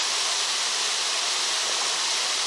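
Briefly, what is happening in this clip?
Small waterfalls splashing steadily into a shallow rock pool: an even, unbroken rush of water.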